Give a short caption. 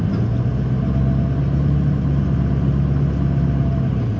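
Pickup truck engine running at low speed, heard from inside the cab as the truck creeps forward towing two loaded grain wagons, with a few brief louder rumbles along the way.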